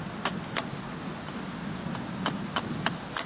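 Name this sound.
hatchet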